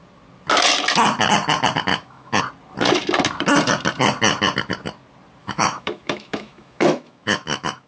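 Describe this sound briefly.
A person's voice making ugly pig noises in short, irregular bursts, voicing the toy pigs.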